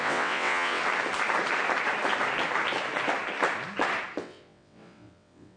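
Audience applauding at the end of a sung improvised verse. The clapping dies away about four and a half seconds in.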